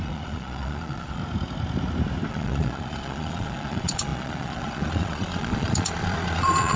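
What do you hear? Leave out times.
Kubota farm tractor's diesel engine running steadily as it drives past, towing a loaded trailer.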